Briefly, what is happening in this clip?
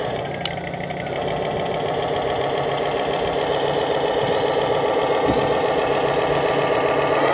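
Truck engine sound for a radio-controlled miniature Canter truck pulling away.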